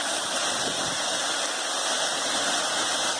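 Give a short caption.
Fountain jets splashing down into a pool, a steady rush of water.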